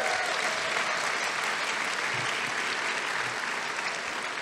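Audience applause, an even clapping that slowly dies away.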